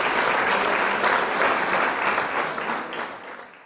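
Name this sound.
applause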